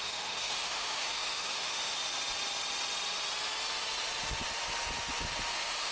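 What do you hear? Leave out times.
Cordless drill running steadily as its bit bores a taphole into a maple trunk: a continuous motor whine whose pitch wavers slightly.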